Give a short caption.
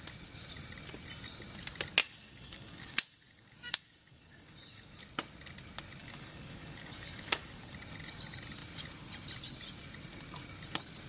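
Upright piano burning: a wood fire crackling, with sharp, irregular snaps and pops over a steady hiss.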